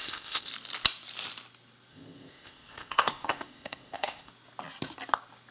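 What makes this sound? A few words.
screwdriver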